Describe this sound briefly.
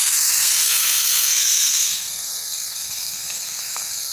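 Masala frying in hot oil in a kadhai.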